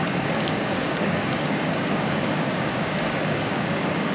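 Steady cabin noise of a Boeing 747-8 airliner in cruise: an even, unbroken rush of airflow and engine noise with no change in pitch.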